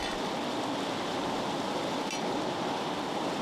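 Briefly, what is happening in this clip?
Steady rush of a flowing stream, with scattered light taps of a knife blade chopping fried egg on a wooden stump.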